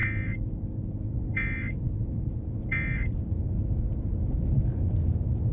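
Three short bursts of Emergency Alert System end-of-message data tones, each about a third of a second long and spaced a little over a second apart, played through the car radio speakers. A steady low hum from the car runs underneath.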